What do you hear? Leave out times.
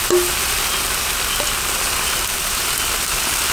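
Crocodile meat sizzling on a charcoal grill as sauce is brushed onto it: a steady hiss with a few sharp clicks.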